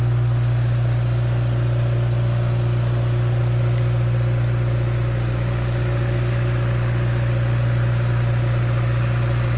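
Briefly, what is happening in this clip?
A steady low mechanical drone, like a small motor running, holds unchanged throughout.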